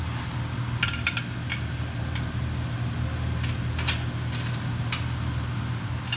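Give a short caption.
Light metallic clinks and taps, a few at a time, come in scattered clusters over a steady low hum of shop ventilation.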